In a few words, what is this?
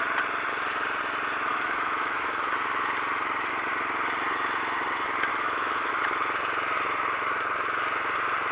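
walk-behind tractor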